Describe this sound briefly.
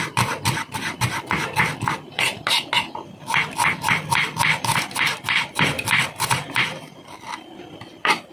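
Kitchen knife slicing shallots on a wooden cutting board.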